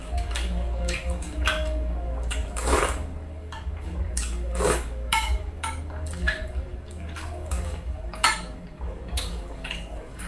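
A metal fork clinking and scraping against a glass serving dish and plate, in irregular sharp clicks.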